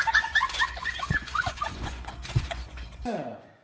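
High-pitched laughter in quick repeated bursts, dying away over the first two or three seconds, with a couple of dull thumps.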